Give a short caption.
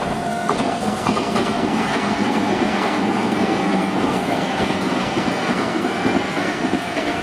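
A red Meitetsu electric train passing on the tracks: a swelling rumble of wheels on rail with clicks as the wheels cross rail joints.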